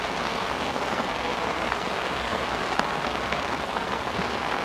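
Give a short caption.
Heavy rain pouring down steadily, growing gradually louder over the stretch as the downpour gets heavier.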